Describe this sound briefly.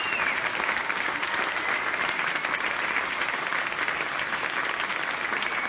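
Large audience applauding, a dense, steady clapping that holds at the same level throughout.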